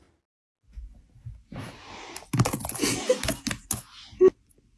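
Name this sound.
clicks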